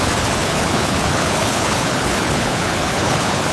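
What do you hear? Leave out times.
The River Severn rushing fast just below a weir, swollen and brown, churning through standing waves and white water: a steady, unbroken rush of water.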